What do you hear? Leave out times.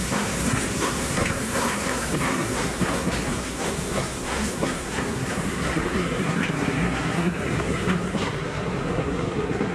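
BR Standard Class 4 4-6-0 steam locomotive working slowly past with its cylinder drain cocks open: a loud steam hiss with regular exhaust beats.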